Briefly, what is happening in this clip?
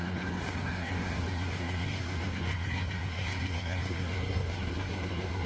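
VIA Rail GE P42DC diesel locomotive pulling a passenger train away from the station.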